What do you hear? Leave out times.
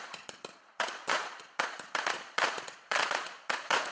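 Miracle Fireworks EMP, an 84-shot multi-ball firework, firing its shots one after another.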